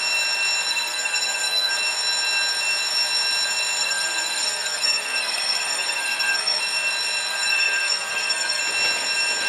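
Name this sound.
train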